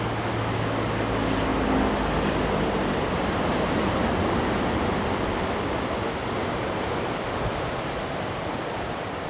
齒草橋休憩區, Taitung County - the waves and Traffic Sound
Sound of the waves, Traffic Sound
Zoom H2n MS+XY